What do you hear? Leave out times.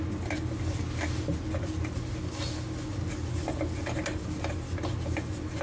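Light, irregular clicks and rubbing as a nut is turned by hand onto the brass threaded shank of a basin mixing faucet, tightening it, over a steady low hum.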